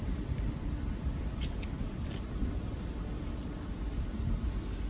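Low, uneven rumble of wind buffeting the microphone, with a few faint clicks about two seconds in.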